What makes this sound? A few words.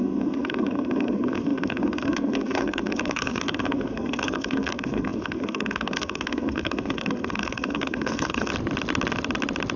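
bicycle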